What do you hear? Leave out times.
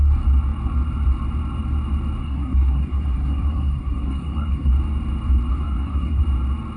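Jeep engine running at low trail speed over a rough dirt track, heard as a deep, uneven rumble.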